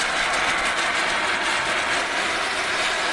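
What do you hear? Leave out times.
A loud, steady rushing hiss from a jet of white vapour blasting up out of an SUV's open engine bay, with a fast flutter in it.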